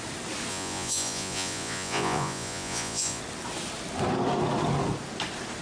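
A couple of light clinks of metal forks against a plate, with a brief soft rustle a little past four seconds.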